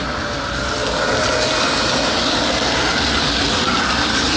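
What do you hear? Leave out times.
G-scale model train, an NS 1800 electric locomotive pulling passenger coaches, running along the track.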